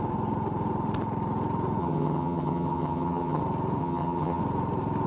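Small engine of a slow-moving vehicle running steadily at low speed close by, an even rapid beat with a steady whine over it.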